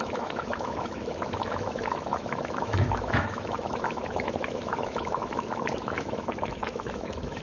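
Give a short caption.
A pot of thick tomato-based potato porridge boiling, a dense, steady run of small bubbling pops.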